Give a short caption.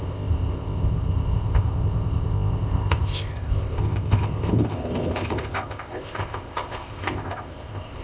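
JCB 3DX backhoe loader's diesel engine running steadily under load while the backhoe digs murum and swings it to the truck. Several sharp clatters come through.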